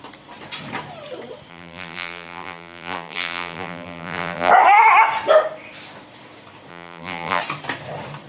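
A dog lapping milk from a steel pot, with dog cries: one loud high whining cry about four and a half seconds in, and fainter ones about half a second in and near the end.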